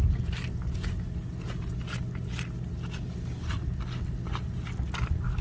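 Irregular small crackles and scrapes as a stick and fingers push through a pile of small wet fish and shrimp on a woven plastic sack, over a steady low hum.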